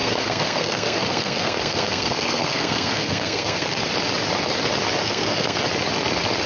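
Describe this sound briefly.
Heavy rain falling steadily, an even hiss that stays the same throughout.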